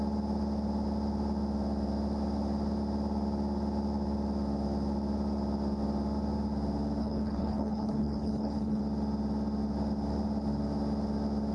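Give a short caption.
Single-engine light airplane's piston engine and propeller running steadily in level cruise, a constant low hum that does not change in pitch or loudness.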